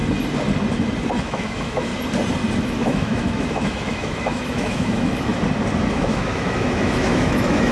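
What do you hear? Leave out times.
An ÖBB Railjet train passing at speed, its wheels clicking steadily over the rail joints.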